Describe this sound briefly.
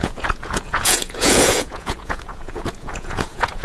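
Close-miked eating of mulhoe with thin wheat noodles: three loud slurps of noodles and cold broth, with wet chewing and crunching of raw fish and vegetables between them.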